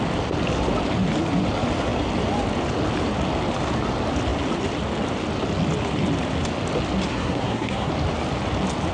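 Steady rushing noise of a bicycle ride picked up by a chest-mounted action camera, with a couple of faint clicks.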